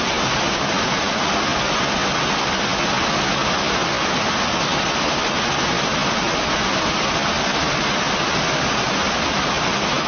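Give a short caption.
Heavy rain falling in a steady, unbroken hiss.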